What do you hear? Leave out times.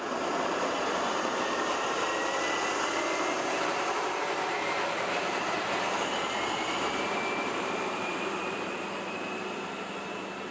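Class 43 HST diesel power car pulling away and passing close by, its engine running loud and steady.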